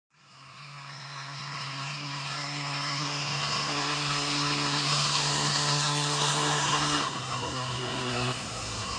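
Diesel engine of a John Deere hot farm pulling tractor running flat out under load down the pull track, its pitch held steady while it grows louder. It drops back about seven seconds in and again near the end as the throttle is let off.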